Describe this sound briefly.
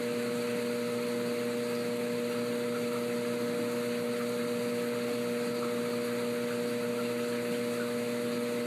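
Steady hum of reef-aquarium pumps, with an even hiss of moving water over it.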